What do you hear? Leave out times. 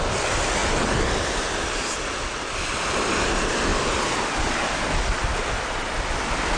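Lake Michigan surf washing onto the beach as a steady rush, with wind buffeting the microphone.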